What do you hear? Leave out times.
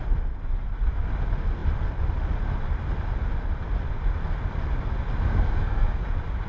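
Gusty wind buffeting an outdoor camera microphone.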